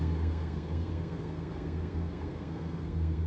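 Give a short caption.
Diesel railcar's engines running hard as the train pulls out of the platform.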